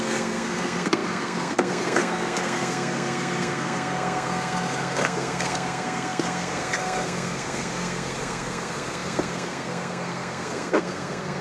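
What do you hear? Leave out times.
Steady low mechanical hum with several held pitches, over a background haze, with scattered light clicks.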